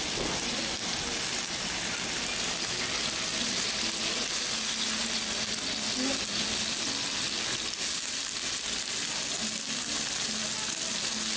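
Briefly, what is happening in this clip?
Pork belly frying on a Korean barbecue grill plate: a steady sizzling hiss of fat cooking on the hot plate.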